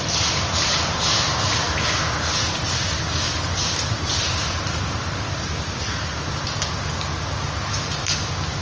Negast forest, Scheune, Rügen - Deer in the woods
Shy deer is approaching the microphone, but then alerted, mostly very quiet recording BUT 0db peak at 25 - 40sec - BE AWARE
Overnightrecording with Zoom F4 - diy SASS with 2 PUI5024 omni condenser mics